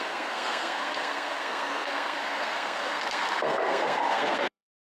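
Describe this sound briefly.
River water running over shallow riffles past bridge piers and fallen logs: a steady rushing noise.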